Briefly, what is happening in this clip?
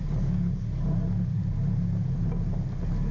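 Sportfishing boat's inboard engines running steadily under way, a deep even drone with a haze of water and wind noise over it.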